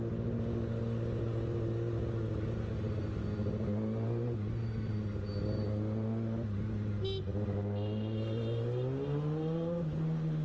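Kawasaki Ninja ZX-6R's inline-four engine with a Graves Motorsport aftermarket exhaust, running at low road speed with a steady pitch that dips and then climbs as it accelerates about eight and a half seconds in. A vehicle horn beeps briefly about seven and a half seconds in.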